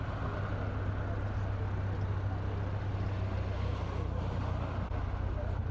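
Classic Mini's four-cylinder engine idling steadily, with street traffic and faint voices around it.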